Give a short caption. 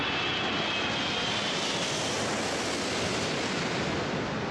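Airbus A380-861's four Engine Alliance GP7200 turbofans at approach power as the airliner passes low overhead.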